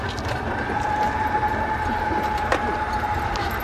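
A steady mechanical whine over background hiss, with a few short, light clicks.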